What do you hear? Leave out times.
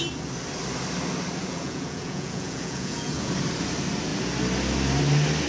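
Steady low hum of motor vehicle engines in road traffic.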